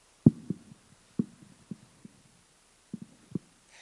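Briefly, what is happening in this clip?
Irregular dull thumps from a handheld microphone being handled and shifted.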